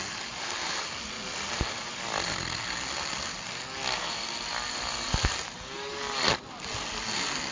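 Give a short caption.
Small electric grass trimmer running, its spinning cutting head whirring and swishing as it cuts grass along a concrete curb edge. The sound runs steadily, dipping briefly a few times as the head moves.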